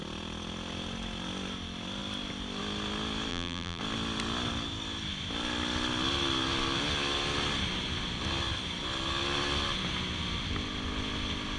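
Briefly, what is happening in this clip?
Yamaha WR250R's 250 cc single-cylinder four-stroke engine under way on a dirt trail.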